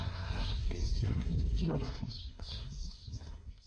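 Wind rumbling on an action camera's microphone, with handling noise as a hand comes over the camera, and birds chirping in the background. The rumble is strongest about two seconds in, then dies down near the end.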